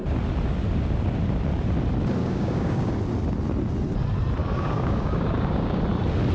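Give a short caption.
Wind rushing over the onboard camera microphone of a Zero DS electric motorcycle in motion; the motor itself is nearly silent.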